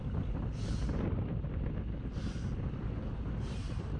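Wind buffeting the microphone over the steady low rumble of a fishing boat on open water. Short hissing bursts come about every one and a half seconds.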